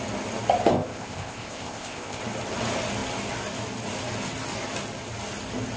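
Minced beef in a wet spice masala simmering in a nonstick pan while a wooden spatula stirs and scrapes through it, with a short knock of the spatula about half a second in.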